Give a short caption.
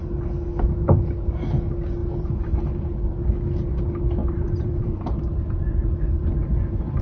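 A car driving slowly over a rough dirt track, heard from inside the cabin.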